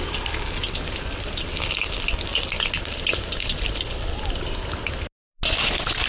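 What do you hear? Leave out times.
Battered egg pakoras deep-frying in hot oil in a large iron kadai: steady sizzling dotted with many small pops and crackles.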